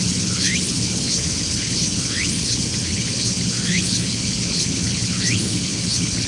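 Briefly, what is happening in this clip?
Insects buzzing steadily at a high pitch.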